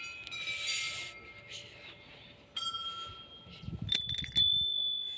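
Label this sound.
temple bell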